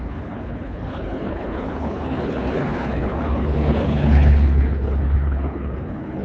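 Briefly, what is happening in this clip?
Road traffic passing close by on a busy multi-lane road.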